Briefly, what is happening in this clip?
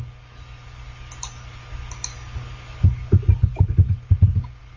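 Computer keyboard typing in short bursts of keystrokes, mixed with mouse clicks, as words are entered one at a time; a steady low hum sits under it.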